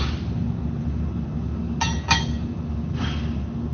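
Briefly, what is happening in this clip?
Small metal parts clinking together.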